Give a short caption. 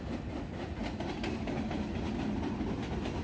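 Freight train cars rolling past on the track.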